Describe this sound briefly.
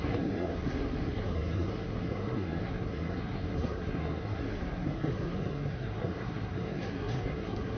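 Cabin sound of a Hino Blue Ribbon City Hybrid city bus under way: a steady low drone from the diesel-hybrid drivetrain over road noise.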